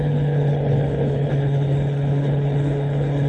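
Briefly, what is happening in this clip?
2018 Kawasaki Z1000SX's inline-four engine running steadily under way, heard from on the bike.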